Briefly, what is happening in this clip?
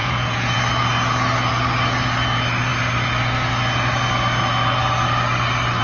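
Electric heat gun running steadily, its fan blowing hot air over wet resin on a canvas, a constant hum with a thin high whine.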